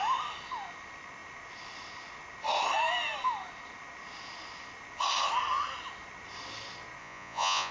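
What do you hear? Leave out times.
Sharp, forceful exhalations with short voiced cries from a White Crane kung fu practitioner's breathing during the San Zhan form. Each burst is brief.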